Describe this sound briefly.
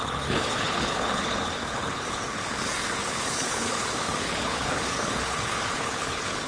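Steady background hum of engine noise.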